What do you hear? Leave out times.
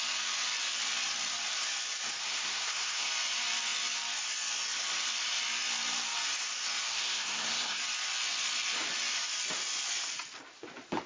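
Sheep-shearing machine handpiece running steadily as its cutter goes through a ram's fleece.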